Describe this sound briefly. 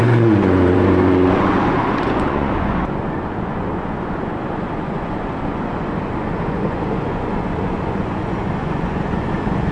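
Car being driven.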